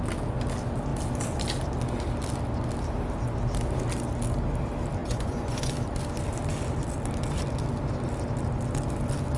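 Coarse kosher salt sprinkled by hand onto raw beef short ribs: a faint, scattered patter of grains over a low steady hum.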